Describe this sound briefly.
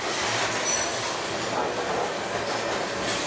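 Freight train covered hopper cars rolling past close by: a steady rumble and clickety-clack of steel wheels on the rails.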